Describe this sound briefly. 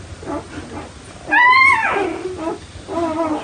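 Newborn Gordon Setter puppies squealing and whining: a string of high, wavering, mewing cries.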